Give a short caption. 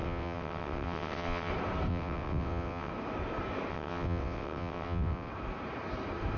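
Twin-engine jet airliner climbing out after takeoff, engines running at high power: a steady loud noise with a held whine, over an uneven low rumble.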